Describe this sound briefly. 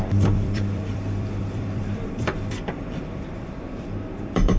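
Food-truck kitchen clatter.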